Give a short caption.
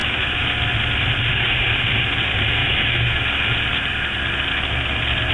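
Motorcycle engine running at a steady cruising pitch, heard from the moving bike, with constant wind noise on the microphone.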